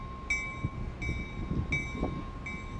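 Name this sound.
locomotive bell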